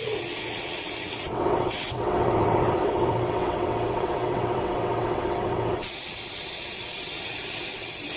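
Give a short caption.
Compressed air blowing through a nozzle into an open engine coolant passage, a loud steady hiss as it forces coolant out of the block.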